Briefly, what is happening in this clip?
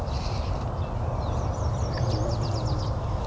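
Wild birds calling.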